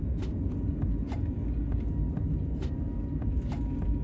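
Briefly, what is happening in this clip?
Jet airliner's turbofan engines roaring at takeoff thrust, heard from inside the cabin during the takeoff roll: a loud, steady low rumble with a thin steady whine.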